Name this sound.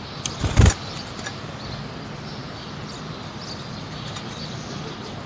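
knock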